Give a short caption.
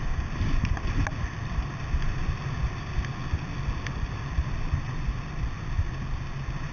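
Mountain bike rolling fast downhill on tarmac: steady tyre rumble and wind buffeting on the microphone.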